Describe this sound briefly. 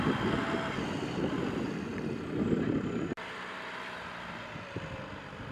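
Kubota M6040SU tractor's diesel engine running as the tractor drives across the rice stubble.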